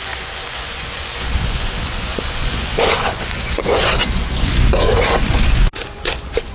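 Spiced potato-and-onion filling sizzling in a metal wok while a flat metal spatula stirs and scrapes it against the pan, the scraping getting louder about halfway through. The sound breaks off sharply a little after five and a half seconds in, leaving a few light clicks.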